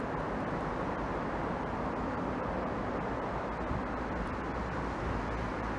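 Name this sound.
road traffic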